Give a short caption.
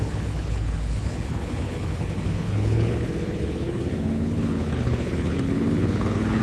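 Dodge Charger's engine revving as the car leaves.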